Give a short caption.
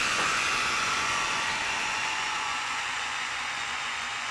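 Engines running as a homemade machine is unloaded down the tilted flatbed of a ZIL-5301 tow truck, with a faint steady whine over the running.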